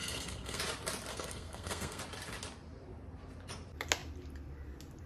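Metal spoon clicking and scraping rapidly against a stainless-steel bowl while stirring a mayonnaise and chopped-vegetable filling, easing off after about three seconds, with one sharp clink about four seconds in.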